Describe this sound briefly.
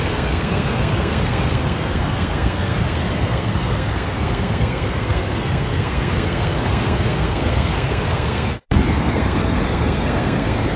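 Large waterfall.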